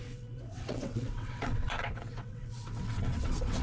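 White plastic bolt caps clicking and knocking against the base of an RV toilet as they are handled and pushed down over the floor bolts: a few light knocks, the sharpest about two seconds in.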